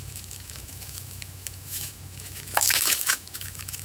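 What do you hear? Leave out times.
Glossy pink slime being pulled apart and stretched by hand.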